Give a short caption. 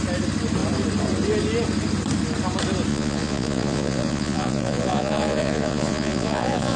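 A volleyball is struck by hand during a rally: about five sharp slaps at uneven intervals.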